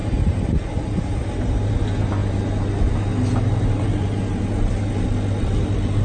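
Phone-screen vacuum laminating machine running with a steady low hum, its vacuum pump holding the chamber under suction while the glass is pressed. A few faint knocks are heard, about a second in and again around three seconds.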